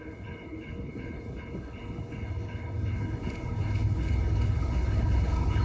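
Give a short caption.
CN intermodal freight train approaching and passing close by.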